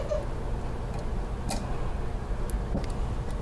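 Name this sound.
revolver parts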